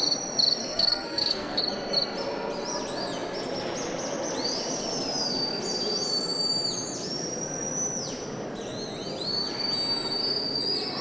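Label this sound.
whistling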